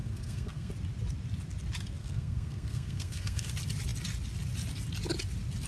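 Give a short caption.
Long-tailed macaques moving about in leaf litter: scattered rustles and clicks.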